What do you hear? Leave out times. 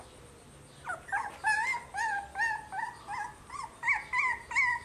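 Puppies yipping and whimpering as they play-fight: runs of short, high-pitched yelps.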